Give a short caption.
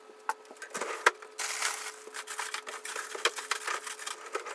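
Plastic grocery bags and food packaging crinkling and rustling as groceries are handled and put away, with light knocks of packages and containers.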